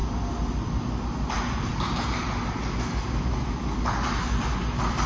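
Steady low hum of a large indoor hall, with irregular light taps and clicks coming in about one and a half seconds in.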